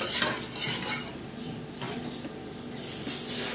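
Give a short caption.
A metal spoon clinks a few times against a metal bowl and pot.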